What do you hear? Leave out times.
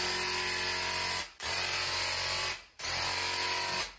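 Graco TrueCoat 360 DS handheld electric airless paint sprayer spraying paint.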